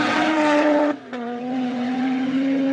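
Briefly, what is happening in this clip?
Audi Quattro S1 Group B rally car's turbocharged five-cylinder engine idling.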